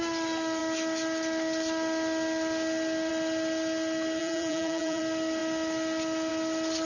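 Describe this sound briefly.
A small electric motor running steadily at one pitch.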